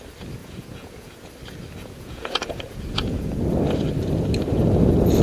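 Mountain bike rolling on a dirt trail: a few faint clicks and rattles, then a low rumble of tyres on dirt and air noise that grows steadily louder from about three and a half seconds in.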